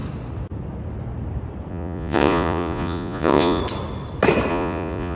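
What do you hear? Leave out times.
Tennis ball impacts on a hard court.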